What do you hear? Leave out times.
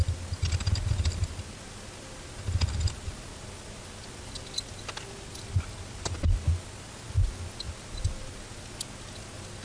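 Scattered knocks, clicks and thumps of a Jeep Cherokee XJ's front seat being worked loose and lifted out, its rotted mounting bracket left unbolted, between stretches of low rumbling handling noise. A few sharp knocks stand out.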